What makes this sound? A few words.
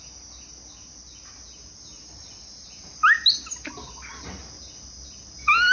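animal calls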